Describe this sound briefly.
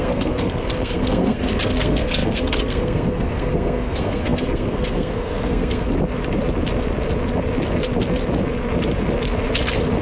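Wind rushing over the microphone of a camera on a moving bicycle, mixed with the rolling rumble of the ride. Through it runs a steady low hum, and short clicks and rattles come throughout.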